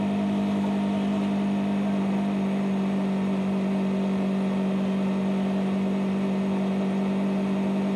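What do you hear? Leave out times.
Suzuki GSX-S150's single-cylinder engine running through its stock exhaust under way, a steady note that slowly rises in pitch.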